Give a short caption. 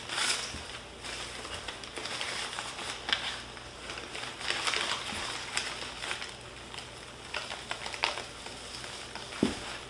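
Shredded-paper packing and newspaper wrapping rustling and crinkling as hands dig through a cardboard box and lift out a wrapped plant.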